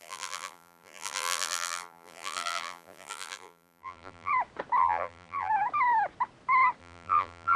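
Young lambs or goat kids bleating in quavering calls for the first half. Then a small terrier gives about ten short, high yaps and yelps in quick succession.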